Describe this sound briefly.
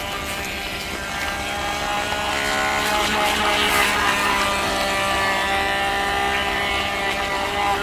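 Small electric RC race boat's motor whining as it runs across the water, the pitch shifting with the throttle.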